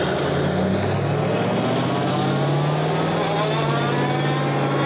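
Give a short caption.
Fuchs 6x6 armoured reconnaissance vehicle's V8 diesel engine pulling away and driving close past.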